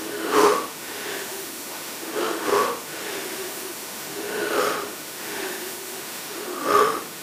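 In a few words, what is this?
breathing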